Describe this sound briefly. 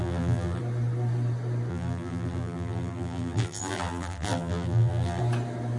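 Kenmore top-load washing machine's motor starting with a click and running with a steady low hum on the spin cycle.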